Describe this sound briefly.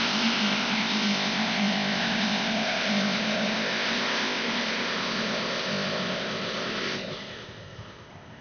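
Turbocharged diesel engine of a Pro Stock pulling tractor at full throttle, dragging the weight-transfer sled.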